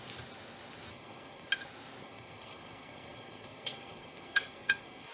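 Sharp metallic clinks of a stirrer knocking against the rim of a metal can of wood stain: one about one and a half seconds in, then two in quick succession near the end.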